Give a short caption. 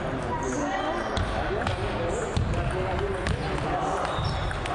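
Table tennis ball clicking back and forth between paddles and table in rallies, each hit a sharp tick, over continuous background chatter in a large hall.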